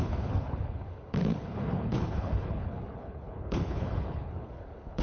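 Aerial firework shells bursting: five sharp booms a second or so apart, the second the loudest, each trailing off in an echoing rumble.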